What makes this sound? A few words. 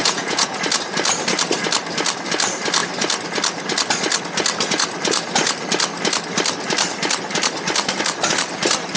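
stationary engine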